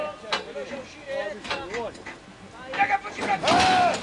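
Starting stalls at a horse race springing open near the end, a loud clatter mixed with voices. Before that, faint voices and a few sharp knocks.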